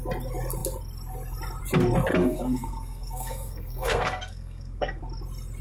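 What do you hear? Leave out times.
JCB backhoe loader's engine running steadily as the rear bucket digs and swings through earth, with irregular clanks and knocks from the bucket and arm. Faint bird or insect chirps sound in the background.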